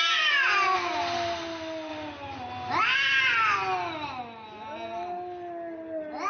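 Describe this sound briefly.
Domestic cats caterwauling in a face-off.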